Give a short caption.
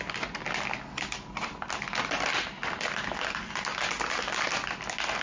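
A clear plastic bag crinkling as hands open it, with foil sachets rustling inside, in a dense, irregular run of crackles that swells and fades as the contents are handled.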